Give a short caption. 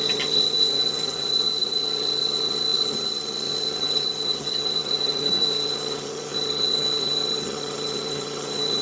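High-speed engraving handpiece with a burr cutting into glass, running with a steady high-pitched whine over a lower hum.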